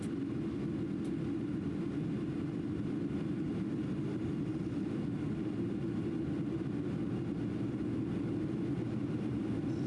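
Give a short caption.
Steady cabin drone of a Boeing 767-300 airliner in descent: jet engine and airflow noise heard from a seat near the wing engine, an even low hum with no change.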